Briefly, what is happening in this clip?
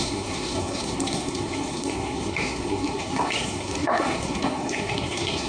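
Cumin seeds sizzling in hot oil in a pan, with scattered small pops as they toast. A few sharper scrapes of a wooden spatula stirring them against the pan.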